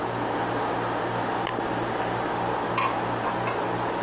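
Handling noise from the old catalytic converter: one sharp click a bit under two seconds in and a faint tap near three seconds, over a steady low electrical hum.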